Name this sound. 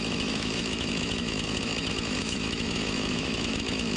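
chainsaw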